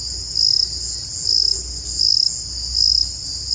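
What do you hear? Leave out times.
Insects trilling in a steady high-pitched chorus.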